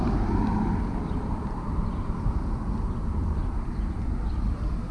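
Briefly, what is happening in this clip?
A car driving past at low speed on a town street.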